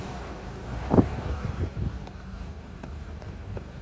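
Jeep Wrangler engine running low and steady as the Jeep crawls over rock, with one sharp knock about a second in.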